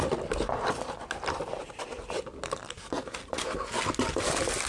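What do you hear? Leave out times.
Plastic mailer and plastic bags crinkling and tearing as a parcel is slit open with a knife and unpacked, with cardboard box flaps handled.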